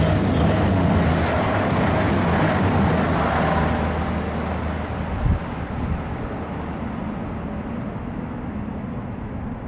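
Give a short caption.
Class 37 diesel locomotives with English Electric V12 engines running past under power, coupled to two Class 73 electro-diesels.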